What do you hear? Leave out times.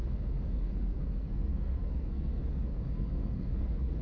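Steady low rumble inside the cabin of an Airbus A220 taxiing, from its Pratt & Whitney PW1500G geared turbofan engines and the airframe rolling along the taxiway.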